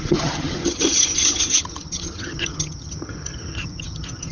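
Metal chain fish stringer being handled as a channel catfish is clipped onto it: small metal clinks and clicks, with a sharp knock just after the start and a brief scraping rustle about a second in.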